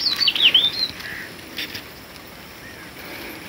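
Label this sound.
bird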